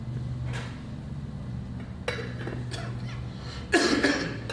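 Metal lid of a silver communion plate being lifted off and handled, clinking and clattering loudest about four seconds in, after a few lighter clicks, over a steady low hum.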